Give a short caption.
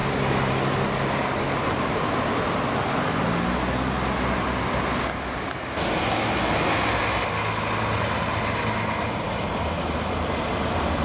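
Mercedes-Benz Citaro city buses driving past in street traffic, their engines rising and falling in pitch as they pull away and slow.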